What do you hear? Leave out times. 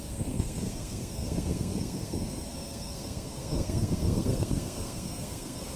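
Strong wind buffeting the microphone over rough surf breaking on a sandy beach, the sea whipped up by the southwest monsoon.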